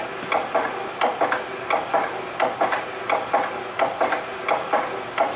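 Baby swing's mechanism ticking steadily, about four clicks a second, over a faint steady hum.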